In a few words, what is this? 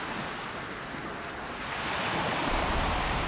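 surf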